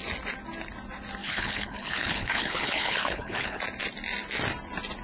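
A trading-card pack's foil wrapper being torn open and crinkled by hand: crackling rustle from about one and a half seconds in, with a few sharp snaps.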